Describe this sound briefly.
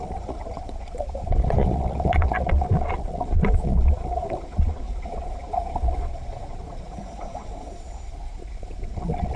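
Underwater sound picked up through an action camera's waterproof housing: a steady muffled hum.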